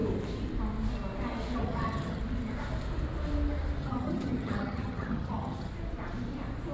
Tongxiao Station, Tongxiao Township - In the station hall
In the station hall
Miaoli County, Taiwan, January 2017